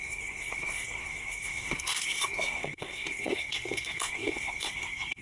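Crisp biting and chewing of slices of unripe green mango, with a few sharp crunches as the teeth go through the firm flesh. A steady high whine sounds behind it.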